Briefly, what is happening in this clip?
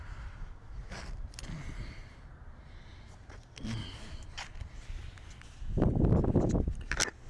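Handling noise from a body-worn camera: low rumbling swells as it rubs and bumps against clothing while the wearer moves, with scattered sharp clicks and knocks between them.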